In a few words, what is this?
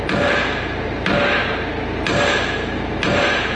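hammer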